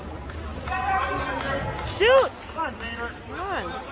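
Spectators' voices: indistinct chatter, then a loud high-pitched shout a little after two seconds in, followed by two shorter calls near the end.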